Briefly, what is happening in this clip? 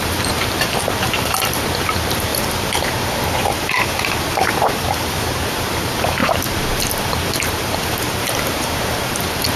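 Close-miked chewing and mouth sounds of someone eating bowtie pasta with Italian sausage: sparse, soft wet clicks.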